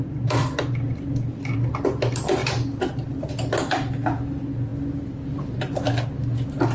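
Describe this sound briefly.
Irregular small clicks and taps of gloved hands working flex-cable connectors and panel parts inside an opened SLE 5000 infant ventilator.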